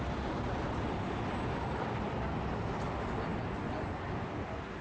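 Steady rumble of road traffic, an even noise with no distinct events.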